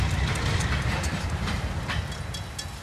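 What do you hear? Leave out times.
Freight train boxcars rolling past: a low rumble with the wheels clicking on the rail, growing fainter as the train moves off.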